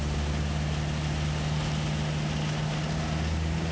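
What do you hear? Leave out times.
Heavy diesel truck engine idling steadily, a low even rumble.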